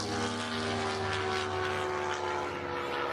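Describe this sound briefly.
Single-engine piston propeller airplane flying past, its engine drone steady while the pitch falls slowly as it goes by.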